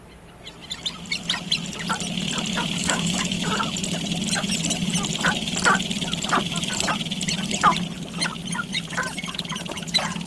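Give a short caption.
Sharp-tailed grouse displaying on a lek: a dense chorus of many short clucking, cackling calls and sharp clicks over a low steady hum.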